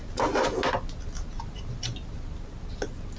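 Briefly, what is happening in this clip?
Small clicks and taps of hard plastic action cameras being handled in the hands and on the desk.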